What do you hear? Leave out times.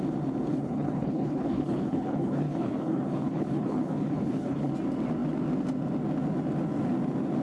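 Steady cabin noise inside a Boeing 757-300 airliner in flight above the clouds: the constant low rush of engines and airflow, unchanging throughout.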